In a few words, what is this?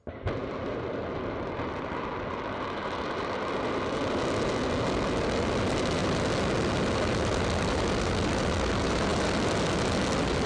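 rocket engine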